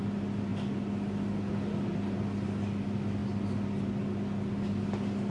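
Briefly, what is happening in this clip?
Steady low electrical hum of room equipment over faint fan-like noise.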